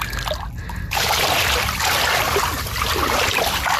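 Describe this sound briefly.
Shallow water splashing and fizzing around a camera held at or under the surface.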